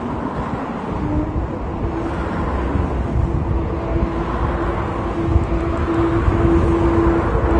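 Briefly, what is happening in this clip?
F-35 fighter's single Pratt & Whitney F135 jet engine growing steadily louder as the jet approaches.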